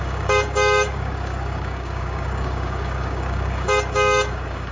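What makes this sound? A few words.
car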